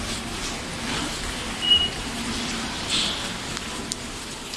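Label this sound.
ticket gate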